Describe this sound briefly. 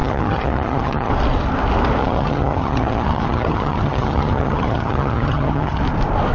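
Yeti SB5 full-suspension mountain bike rolling along a dirt trail: steady tyre and wind noise on the microphone, with scattered clicks and rattles from gravel and the bike.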